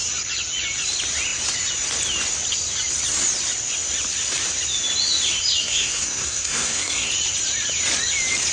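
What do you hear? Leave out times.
Tropical forest ambience.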